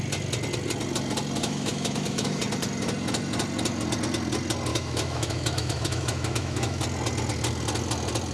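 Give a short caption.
Classic Jawa 350 two-stroke twin motorcycle engine idling steadily, freshly kick-started.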